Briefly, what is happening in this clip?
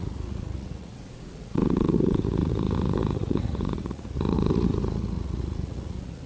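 Domestic cat purring.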